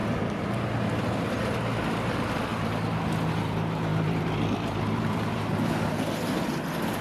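Street traffic noise, with a bus engine running close by; its hum is strongest in the middle.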